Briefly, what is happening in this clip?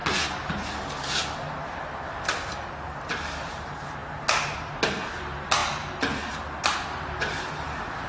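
Irregular sharp taps and knocks of a metal putty knife on plasterboard while filler is worked around a recessed wall box, over a steady low hum.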